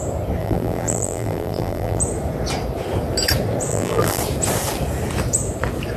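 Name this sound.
bird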